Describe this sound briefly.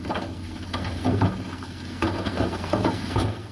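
Heavy earthmoving machinery's diesel engine running steadily while rock and soil clatter and crash in a long string of knocks.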